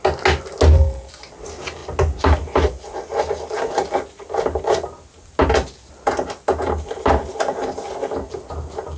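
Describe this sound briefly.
Hand screwdriver turning out small screws on a power supply's casing and cover, with the parts handled on a bench: scattered clicks, taps and scraping, and a few louder knocks.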